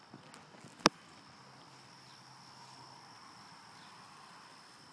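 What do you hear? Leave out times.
Insects trilling steadily at one high pitch.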